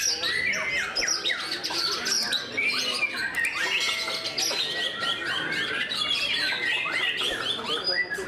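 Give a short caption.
White-rumped shama (murai batu) singing in competition: a fast, unbroken stream of varied whistles, slurred notes and chattering phrases.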